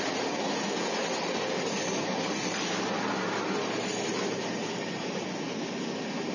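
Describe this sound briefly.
Gatimaan Express LHB passenger coach running along the track, heard from on board.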